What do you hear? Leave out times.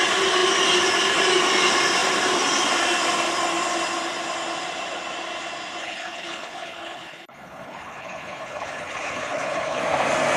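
High-speed trains passing one after another. First an LNER Azuma's rushing noise and whine fades away. After a sudden cut, a Hull Trains Class 802 approaches, rushes past with its whine falling in pitch, and dies away. After another cut, a Thameslink Class 700 electric unit runs in.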